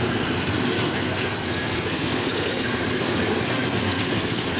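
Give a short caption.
Rice harvesting machine running steadily: a loud, even mechanical drone with no letup.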